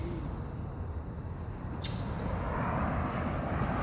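Outdoor street ambience picked up by a phone carried while walking: a steady low rumble of wind and handling noise, a few sharp ticks, and a hiss of passing traffic that swells in the second half.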